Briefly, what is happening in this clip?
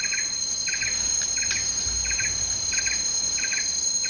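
Forest insects.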